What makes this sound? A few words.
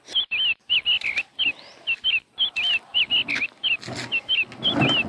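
bird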